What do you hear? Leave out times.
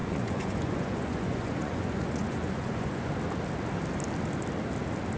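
Steady rush of wind and distant surf on a rocky shore, with a few faint high ticks.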